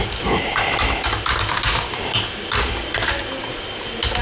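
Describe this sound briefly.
Typing on a computer keyboard: faint, irregular key clicks as a short phrase is typed.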